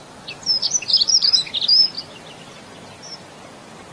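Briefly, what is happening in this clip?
Garden songbirds singing in short bursts of high twittering and rapid trilled phrases.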